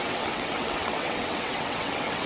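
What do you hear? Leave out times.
Steady rush of a shallow rocky river running over boulders.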